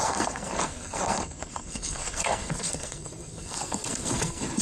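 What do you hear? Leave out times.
Murrel (snakehead) fish tipped out of a plastic basin into a thermocol ice box.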